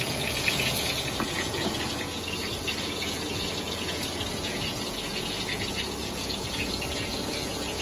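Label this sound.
frying fish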